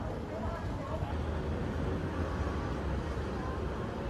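Busy city street ambience: a steady low traffic rumble with passers-by talking in the background.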